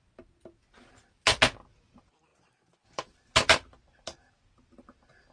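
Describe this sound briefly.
A soft-faced mallet tapping the aluminium crankcase of a Yamaha PW80 two-stroke engine to split the two case halves.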